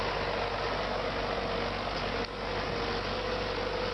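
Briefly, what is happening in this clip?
MTZ-82 tractor's four-cylinder diesel engine running steadily while the tractor drives through deep snow.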